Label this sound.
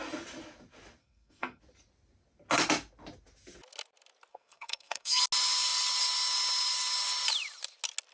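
domino joiner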